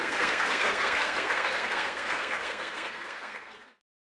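Audience applauding, easing off a little and then stopping abruptly near the end.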